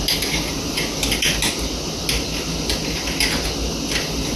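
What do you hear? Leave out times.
Scattered small clicks and light metallic taps of a hand tool and parts being handled on a small two-stroke engine under assembly, with one louder, longer click late on.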